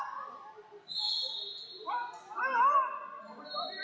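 Voices calling out in a gym hall, with pitched, wavering cries loudest in the second half. A steady high-pitched whine drops out about a second in and returns near the end.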